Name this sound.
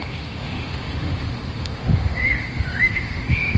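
bird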